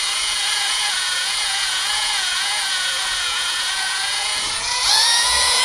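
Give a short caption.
Handheld drill on low speed driving a 1/4-20 spiral flute tap into quarter-inch steel plate. The motor whine runs slow and wavering under load.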